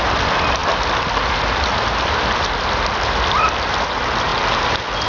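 Water spraying steadily from the slip and slide's sprinkler tube and falling on the wet plastic sheet: an even, unbroken hiss.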